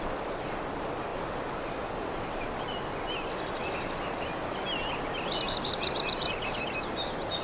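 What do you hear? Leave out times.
Small songbirds chirping on and off over a steady outdoor background hiss.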